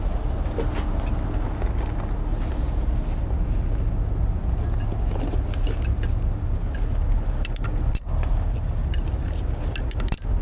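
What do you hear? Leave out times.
Steady engine and road noise of freeway traffic and the heavy tow truck alongside.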